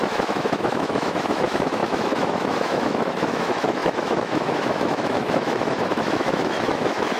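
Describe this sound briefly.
Steady loud rush of wind buffeting the camera microphone on a mountain bike descending a paved road at over 60 km/h.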